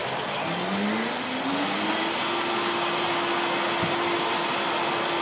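Commercial smoothie blender with a sound enclosure running a smoothie: its motor spins up with a rising whine over the first couple of seconds, then holds a steady pitch over a steady rushing noise.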